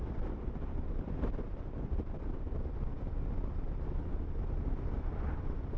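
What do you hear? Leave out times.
Wind rushing over the microphone with the low, steady rumble of a Harley-Davidson Heritage Classic 114's Milwaukee-Eight V-twin underneath, while riding at a steady speed.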